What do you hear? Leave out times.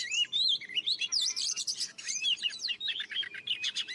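Oriental magpie-robins, a female and a young bird, singing: a rapid, continuous run of varied whistles and chirps.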